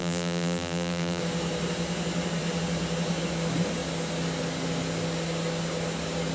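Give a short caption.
Mini five-axis CNC machine's spindle motor running with a steady hum as it carves a wooden vase blank turning in a four-jaw chuck.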